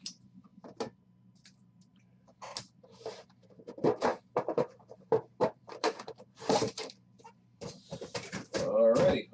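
Plastic card holders and cards clicking and knocking against a tabletop as they are handled and set down, in a quick string of sharp clicks through the middle. A man's voice starts just before the end.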